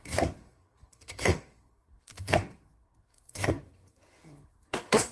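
Knife slicing through an onion onto a plastic cutting board, one cut about every second for four cuts, then two quick cuts near the end.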